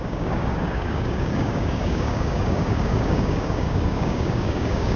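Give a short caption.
Petrol racing go-kart's engine running hard at speed, heard close up from the driver's seat, with wind buffeting the camera microphone.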